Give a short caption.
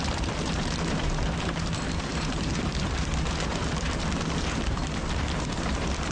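Steady hiss and spatter of a tuna boat's water sprayers jetting onto the sea surface, which sounds like rain, over the steady low drone of the boat's engine.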